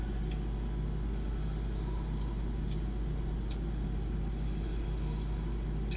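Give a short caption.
Steady low electrical hum with a hiss.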